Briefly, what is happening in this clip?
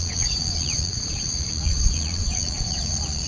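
Steady insect chorus, several high shrill drones held at once, over a low rumble with a few short bumps.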